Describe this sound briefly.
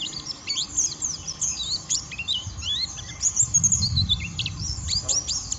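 White-eye (pleci) giving the rough, rapid 'ngeriwik' twitter.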